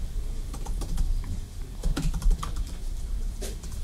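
Typing on a computer keyboard: quiet keystroke clicks at an uneven pace.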